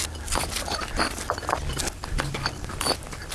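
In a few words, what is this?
pavers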